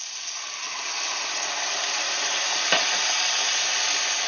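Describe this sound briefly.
Red wine sizzling as it hits a hot pan of browning mushrooms, onions and garlic.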